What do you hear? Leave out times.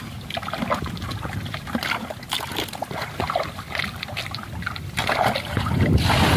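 Hands sloshing and squelching in shallow muddy water, with scattered small splashes and drips.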